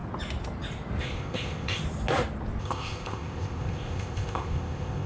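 Small clicks and light knocks of carburetor parts being handled and unclipped on a two-stroke Yamaha outboard, with one sharp click about one and a half seconds in and a smaller one near the end, over a faint steady low hum.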